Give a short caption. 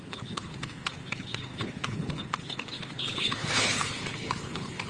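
A horse's hooves clip-clopping on an asphalt road in a quick, steady run of hoofbeats.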